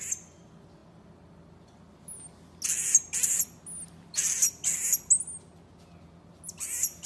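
Common marmoset giving shrill, very high-pitched calls: one brief call at the start, then clusters of two or three harsh squeaky calls about two and a half, four and a half and six and a half seconds in, with faint short chirps between them.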